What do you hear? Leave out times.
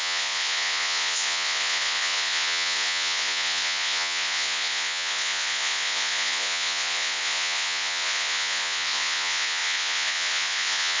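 Steady rain falling, an even hiss of drops with a few separate drip ticks standing out now and then.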